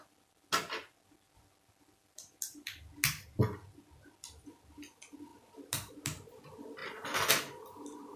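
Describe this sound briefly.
Plastic K'nex rods and connectors clicking and snapping together as they are fitted by hand, with irregular sharp clicks and short stretches of plastic pieces rattling as they are handled.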